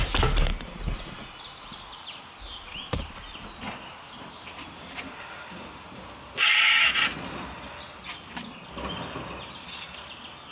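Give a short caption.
A bicycle front wheel with a Formula hub spinning by hand in a truing stand.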